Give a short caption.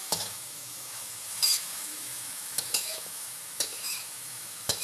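Bone-in beef sizzling in a hot spice masala in a pan while a steel spatula stirs it.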